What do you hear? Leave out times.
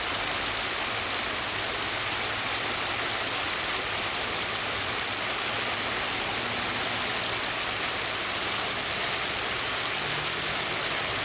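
Shallow creek water running over rocks: a steady, even rushing hiss.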